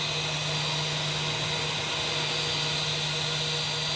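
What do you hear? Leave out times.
Steady jet airliner cabin noise: an even rushing hum from the engines and airflow, with a low drone and faint steady tones.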